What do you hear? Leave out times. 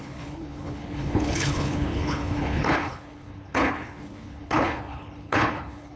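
Large knife chopping tuna into chunks on a wooden cutting board.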